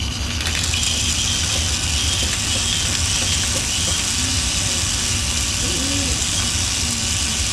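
K'nex roller coaster machinery running: a steady plastic rattle and whir of the moving train and its motor-driven parts, starting with a click about half a second in.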